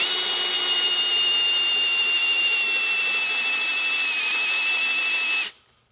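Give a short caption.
Milwaukee M18 Fuel cordless hammer drill running under heavy load, boring a wide bit into a green ash hardwood log.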